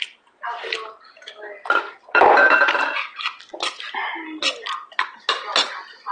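Spoons clinking and scraping against ceramic and glass bowls at a meal table, a run of sharp clinks with one louder clatter of dishes about two and a half seconds in.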